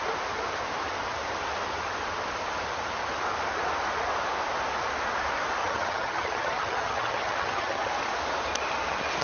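A river flowing steadily, a continuous even rush of water. A couple of light clicks near the end.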